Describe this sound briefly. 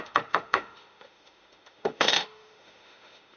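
Knife chopping vegetables on a wooden cutting board.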